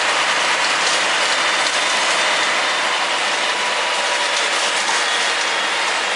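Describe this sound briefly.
Bus under way.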